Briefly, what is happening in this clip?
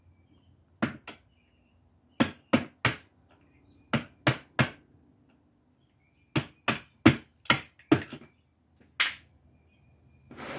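Sharp tapping blows on a Tesla Model S door handle assembly, driving a tight-fitting part home for the new paddle gear.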